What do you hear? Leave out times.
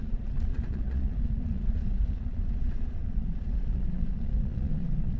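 London double-decker bus on the move: a steady low engine and drivetrain hum whose pitch slowly rises and falls as the bus speeds up and slows, with occasional rattles and knocks.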